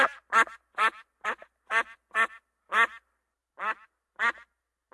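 A duck quacking: about ten short quacks in a loose series, roughly two a second, with a longer pause about three seconds in.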